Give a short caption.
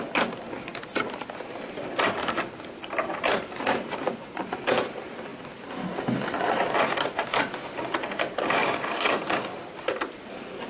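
Plastic model railway coaches being handled and pushed along the track by hand.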